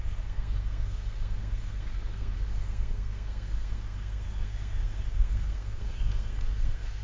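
Steady low electrical hum with a row of evenly spaced overtones, holding level throughout.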